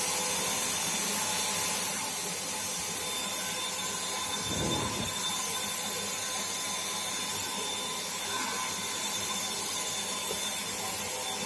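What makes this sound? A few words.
paint sprayer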